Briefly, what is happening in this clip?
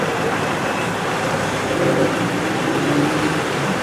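Road traffic at a street junction: a steady hum of passing cars.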